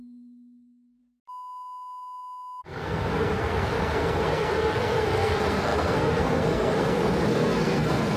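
A low tone dies away, then a steady high beep sounds for about a second and a half. It gives way abruptly to a train passing close by: a loud, steady rushing rumble of the locomotive and wagons on the rails.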